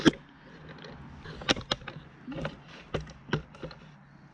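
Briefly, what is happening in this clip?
Handling noise from a camera being picked up and repositioned.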